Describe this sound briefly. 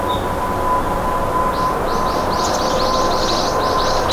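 Twin jet engines of a Boeing 777-200ER at takeoff thrust, climbing out: a steady rumble with a steady whine.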